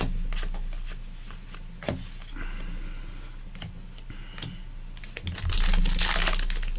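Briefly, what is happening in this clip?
Trading-card pack wrapper being torn and crinkled while the cards are slid out and flicked through by hand.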